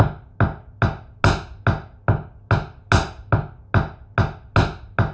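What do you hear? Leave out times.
Wooden drumsticks tapping paradiddles (right-left-right-right, left-right-left-left) on a practice pad at a steady, slow tempo.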